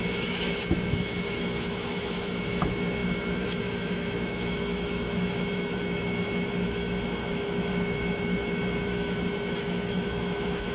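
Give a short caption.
Steady electrical hum with several fixed tones from a plugged-in kitchen appliance.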